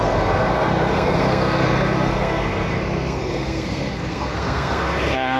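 Intercity bus driving past, its diesel engine giving a steady drone over road noise that eases off about two and a half seconds in. A man's voice starts near the end.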